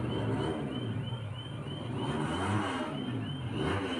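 Honda Brio race car's four-cylinder engine revving through its aftermarket exhaust, the pitch rising and falling twice in the second half.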